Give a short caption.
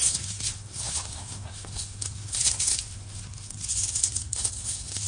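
Hands sorting through a pile of costume jewelry: beads, chains and metal pieces rustling and clinking against each other in irregular spells, as a long bead necklace is pulled from the heap.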